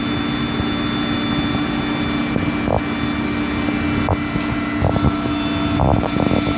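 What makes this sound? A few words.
electrical hum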